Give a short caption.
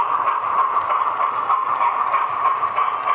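Model trains running on a model railway: a steady whine from the small electric motors and gearing, with a fast, even clicking from wheels running over the track.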